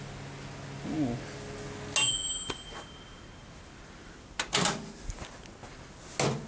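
Samsung M735 microwave oven humming as it runs. About one and a half seconds in, its timer bell dings and the hum stops. Sharp clacks follow, a pair just under four and a half seconds in and another near the end, as the door is released and swung open.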